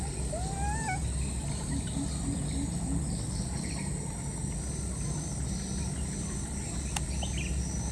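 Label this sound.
insects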